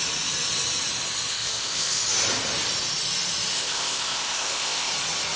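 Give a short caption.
CNC cutting torch cutting through thick steel plate: a steady hiss of the cutting jet blowing molten metal out of the kerf. A short louder flare comes late on.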